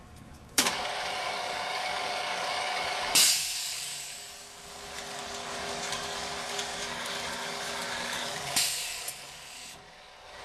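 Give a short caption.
AutoDrill 5260 self-feeding drilling machine with a two-spindle head drilling two quarter-inch holes in an aluminum bar.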